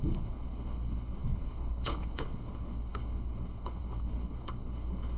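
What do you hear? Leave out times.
A scattering of small sharp clicks and taps as a circuit board is pressed back into place in a trail camera's plastic housing.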